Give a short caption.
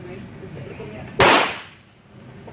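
.22LR semi-automatic target pistols fired one shot at a time from several lanes, slow precision-stage fire. There are about seven loud, sharp cracks at irregular intervals, each ringing off briefly under the roofed firing line, with a few fainter shots from other lanes in between.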